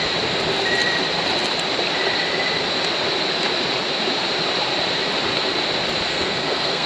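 Night rainforest ambience: the steady rush of a creek, with a continuous high-pitched drone of night insects and a few short faint chirps over it.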